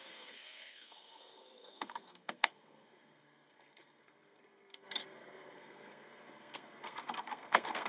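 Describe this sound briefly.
Small handheld power grinder grinding a steel knife blade held in a vise, in two long runs. Its high whine wavers in pitch as it bears on the metal.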